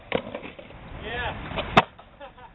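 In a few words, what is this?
static, skateboard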